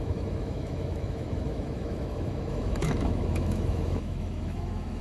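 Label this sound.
vehicle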